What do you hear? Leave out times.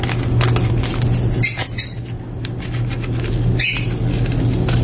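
Small foil seasoning packets of sazón being handled and emptied into a ceramic bowl: crinkling and light tapping.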